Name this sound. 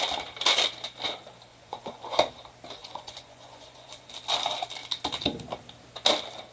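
plastic wrapper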